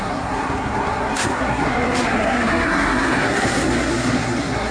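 A car passing on the street, its sound swelling to a peak around the middle and fading away. A couple of short sharp clicks about one and a half seconds in come from a shovel chipping at packed snow.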